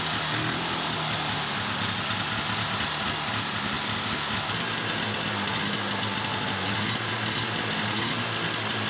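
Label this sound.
snowmobile engine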